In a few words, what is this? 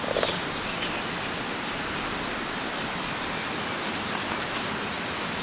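running water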